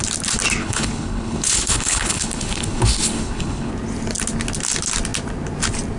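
Foil trading-card pack wrappers crinkling in gloved hands, with short, sharp crackles as the packs are handled and cut open with scissors.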